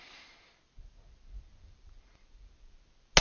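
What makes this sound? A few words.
gunshot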